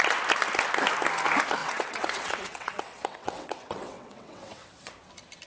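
Audience applauding, the clapping thinning out and dying away over about four seconds, with a few last scattered claps after.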